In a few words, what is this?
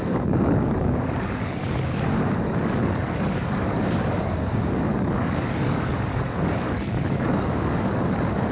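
drone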